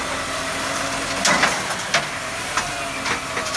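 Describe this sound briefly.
Volvo side-loader garbage truck running with a steady whine while its automated arm lifts a wheelie bin, tips it into the body and lowers it again. Knocks come throughout.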